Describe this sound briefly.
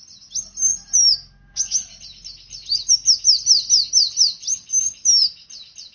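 A songbird singing: loud, high-pitched chirps and quick trills of falling notes, repeated in short phrases with brief pauses, over a steady high buzz.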